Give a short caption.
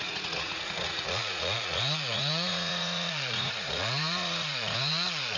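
Two-stroke chainsaw cutting down through thick lake ice.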